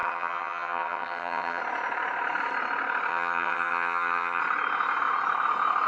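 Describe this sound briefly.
DCC sound decoder in a Bachmann Class 03 model shunter playing the diesel engine running under load, heard through the model's small onboard speaker.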